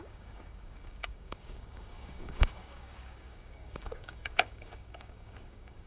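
A fishing cast from a small boat: one sharp snap, the loudest sound, about two seconds in, followed by a brief high hiss, then another sharp click about two seconds later. A low steady rumble and scattered small clicks run underneath.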